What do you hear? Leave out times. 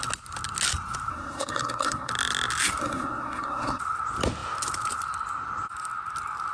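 Machete blade scraping and knocking against a bamboo cooking tube.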